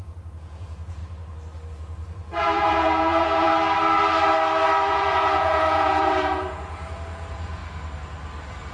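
Train passing: a low, pulsing locomotive rumble, then an air horn blowing a chord of several tones for about four seconds, starting suddenly and cutting off.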